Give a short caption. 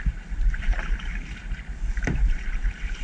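Kayak paddling: paddle strokes splashing and dripping water, with a few sharp knocks.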